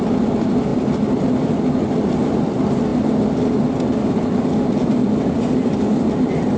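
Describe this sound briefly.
Steady drone of an airliner's jet engines and rushing air heard inside the passenger cabin during the climb just after takeoff, with a strong low hum.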